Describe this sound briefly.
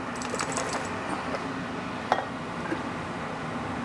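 Glass passata bottles and their metal screw-on lids clinking and knocking as they are handled, shaken and emptied into a pot. The knocks come irregularly, about a dozen over the stretch, over a steady background hiss.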